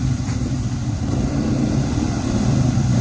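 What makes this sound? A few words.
ATV engine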